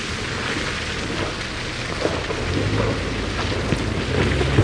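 Mini Cooper S Countryman ALL4 driving through a muddy forest track: its tyres churn and spatter through mud and leaf litter as a steady rushing noise with scattered crackles. The turbocharged four-cylinder engine's hum comes in about three seconds in and grows louder near the end.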